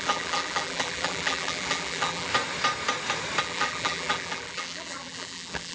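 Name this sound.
hammer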